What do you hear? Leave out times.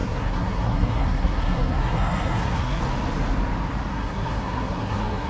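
Road traffic on a city street.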